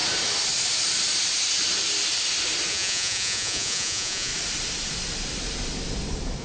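A NSWGR steam locomotive venting steam in a loud, steady hiss. About five seconds in the hiss fades and gives way to the low rumble of a railway carriage running along the track.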